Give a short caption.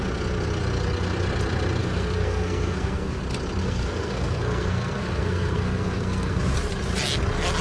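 MAN heavy recovery truck's diesel engine running as the truck drives slowly, heard from inside the cab.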